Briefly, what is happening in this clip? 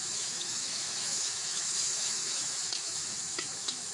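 Batter-coated slices deep-frying in hot oil in an iron kadai: a steady sizzle with a few small pops.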